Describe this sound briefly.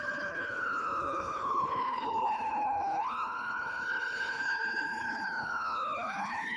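Responding fire engine's sirens.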